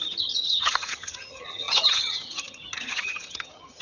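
Small songbirds chirping and twittering: many short, high, wavering calls in quick succession.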